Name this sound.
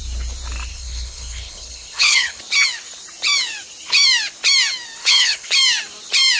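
bird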